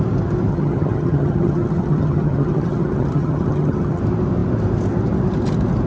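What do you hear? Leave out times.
Steady cabin noise of a Boeing 737-900 in cruise: a continuous low rumble of engines and airflow, with a few faint ticks.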